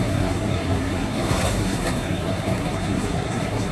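A silicone spatula stirring mashed eggplant and egg in a nonstick wok, with a few faint scrapes, over a steady low hum and hiss.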